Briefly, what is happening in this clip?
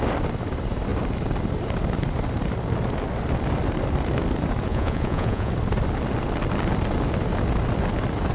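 Wind buffeting the microphone over the steady rumble of a moving vehicle on a paved road.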